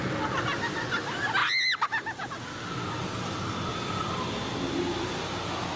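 A short, high-pitched shriek about two seconds in, rising and falling in pitch, over a steady noisy din from the haunted attraction's background soundscape.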